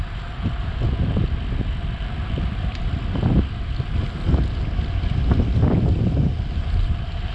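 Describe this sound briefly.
Wind buffeting a chest-mounted GoPro's microphone while riding a bicycle, a low rumble that swells and dips in uneven gusts.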